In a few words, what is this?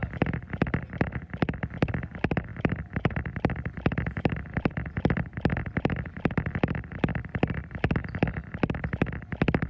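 treadmill footsteps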